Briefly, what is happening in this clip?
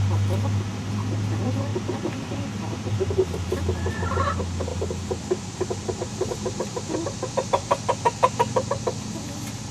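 A bird clucking.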